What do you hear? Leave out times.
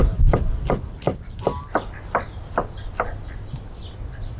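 Knife slicing green chili peppers on a wooden cutting board.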